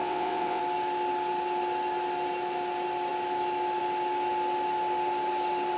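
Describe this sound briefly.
ATC CNC wood router running with a steady whine made of several held tones.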